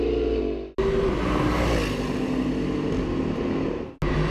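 High-performance car engines running hard on a race straight, heard in short edited clips. The sound fades and cuts abruptly about a second in and again near the end. In the middle clip the engine note drops in pitch about two seconds in.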